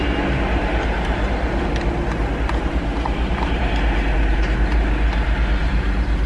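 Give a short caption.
Steady low rumble of a car cabin, typical of the vehicle idling.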